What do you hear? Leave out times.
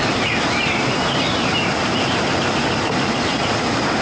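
Outdoor nature ambience: a steady hiss with scattered high chirping calls, and four sharp clicks.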